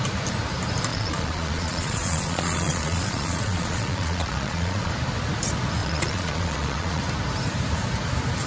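French toast sizzling in a frying pan over a small gas camp stove, with a few light clicks of metal tongs against the pan.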